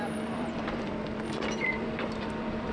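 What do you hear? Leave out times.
Backhoe loader's diesel engine running at a steady pitch while the rear bucket digs in a rocky pit, with occasional sharp knocks and scrapes of the steel bucket against rock.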